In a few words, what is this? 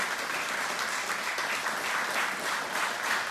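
applause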